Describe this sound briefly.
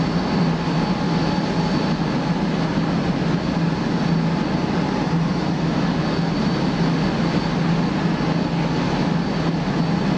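Boeing 787-8's Rolls-Royce Trent 1000 turbofan engines running at taxi power: a steady jet rumble with faint steady whining tones over it.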